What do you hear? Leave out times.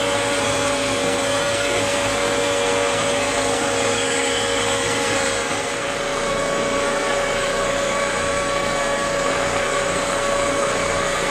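A fire brigade aerial platform truck's engine running steadily at raised speed to drive the hydraulics, with a steady whine.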